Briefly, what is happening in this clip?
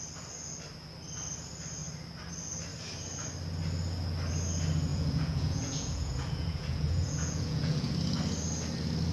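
Crickets chirping.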